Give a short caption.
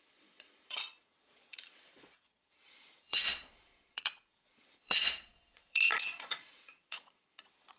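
Light metal clicks and scrapes of marking tools on the steel plate: ruler, scribe and dividers.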